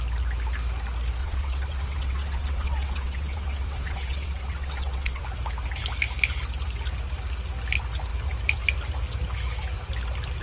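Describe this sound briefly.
Shallow water trickling and lapping.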